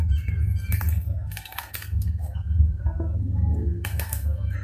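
Plastic wheel cutter rolling through a stack of thin cooked dough sheets on a wooden cutting board, giving scattered small clicks and scrapes, over a steady low hum.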